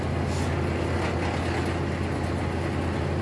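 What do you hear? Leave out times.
Foley Belsaw sawmill running steadily, its circular head saw spinning free without cutting, with a deep even hum.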